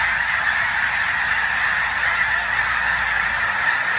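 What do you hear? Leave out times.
A huge flock of snow geese calling all at once: a dense, steady din of overlapping honks with no single call standing out.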